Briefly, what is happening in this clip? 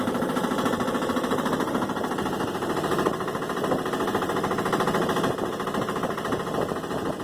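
A small wooden boat's engine running steadily as the boat moves across open water, a continuous rapid pulsing drone.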